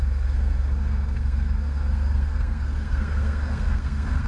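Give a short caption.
Cessna 182's piston engine and propeller running at taxi power, heard from inside the cabin.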